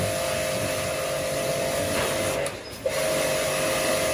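Portable electric pressure washer pump running with a steady whine while water sprays from the wand. It stops for a moment about two and a half seconds in, then starts again.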